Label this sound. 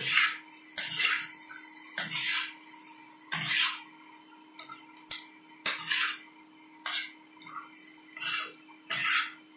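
spatula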